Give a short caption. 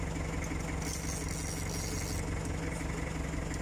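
Engine of a small wooden fishing boat running steadily, an even low hum that does not change.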